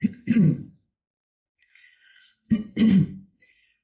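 A person clearing their throat twice, two short bursts falling in pitch, the second about two and a half seconds after the first.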